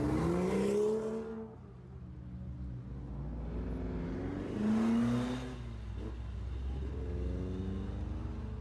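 Cars accelerating hard away one after another: a BMW M2's engine pitch rises to an upshift about one and a half seconds in, then another car accelerates past loudly around the middle, with a third rising run of revs near the end.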